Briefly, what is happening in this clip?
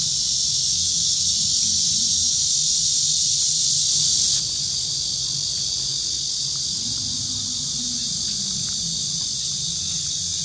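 Steady shrill insect chorus, a continuous high-pitched buzzing hiss.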